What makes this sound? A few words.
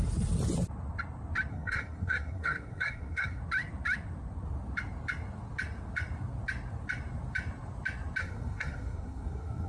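turkey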